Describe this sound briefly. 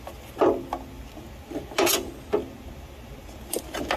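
Scattered knocks, clicks and rubbing as a rubber fuel line is pulled and pressed into place along a riding mower's frame and plastic fender.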